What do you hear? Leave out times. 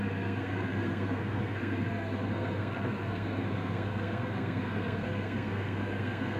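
Steady electric hum of a running motor or fan, a strong low mains-like drone under an even whirring hiss, unchanging throughout.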